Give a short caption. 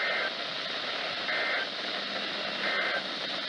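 NOAA Weather Radio received on a Midland handheld weather radio's speaker.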